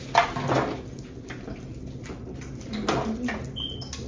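Boiled crab and shrimp shells being cracked and peeled by hand: irregular crackling and wet squishing with small clicks, loudest about half a second in and again about three seconds in.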